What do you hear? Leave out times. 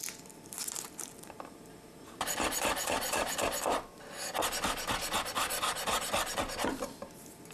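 Garlic cloves being chopped with a knife on a wooden cutting board.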